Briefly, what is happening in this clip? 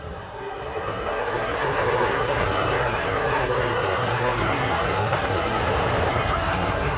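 Boeing 737 jet engines running hard on the runway after landing.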